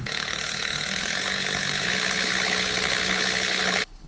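A motor-driven machine running steadily at one speed, starting suddenly just after the start and cut off abruptly at the end.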